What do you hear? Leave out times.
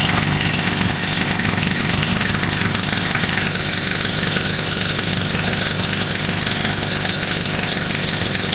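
Engine of a motorized outrigger boat (bangka) running steadily while under way.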